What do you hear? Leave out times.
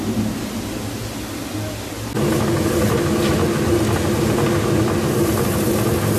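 Water-driven millstone running and grinding grain.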